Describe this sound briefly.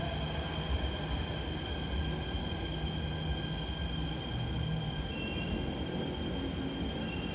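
MRT Jakarta train's IGBT-VVVF inverter and traction motors whining as it brakes into a station, the whine falling slowly in pitch as the train slows, over a steady rumble of wheels on rail.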